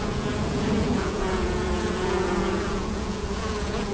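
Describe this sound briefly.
Many bees foraging on corn tassels, buzzing in a continuous hum whose pitch wavers up and down as individual bees pass close.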